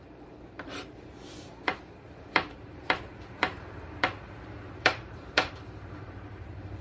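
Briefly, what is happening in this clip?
Knife chopping small pieces of bell pepper on a plastic cutting board.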